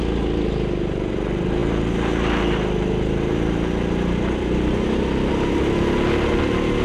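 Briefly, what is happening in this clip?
Rental go-kart's engine running at high revs through a lap, loud and close to the microphone.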